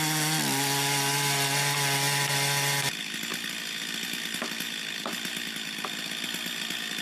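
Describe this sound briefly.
Chainsaw revving up and running at a steady high speed.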